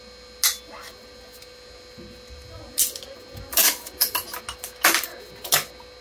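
Sharp clicks and taps, about ten, irregularly spaced and bunched together in the middle, as string clamps and the racket frame are handled on a Yonex ES5 Pro stringing machine while stringing the mains, over a faint steady hum.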